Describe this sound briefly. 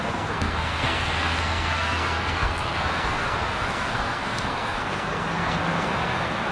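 Steady outdoor background noise.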